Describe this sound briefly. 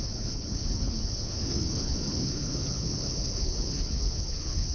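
Twin-engine UPS Boeing 767 freighter's jet engines rumbling at takeoff power as it climbs steeply away, a deep, steady roar with a steady high hiss over it.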